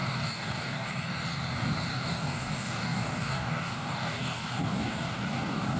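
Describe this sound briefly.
The two Pratt & Whitney Canada PW127 turboprop engines and propellers of an ATR 42-600 running at taxi power as the airliner rolls past.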